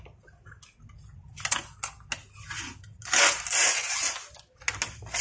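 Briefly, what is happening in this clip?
Old polarizer film being peeled by hand off the glass of a 40-inch Samsung LCD TV panel: after a few scattered clicks, the plastic film crackles and crinkles in irregular bursts for most of the time as it lifts from the glass.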